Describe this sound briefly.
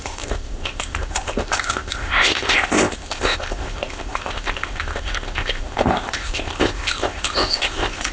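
Close-miked eating: a person biting, tearing and chewing big pieces of braised meat, with irregular sharp clicks and crackles of the bites and wet mouth sounds.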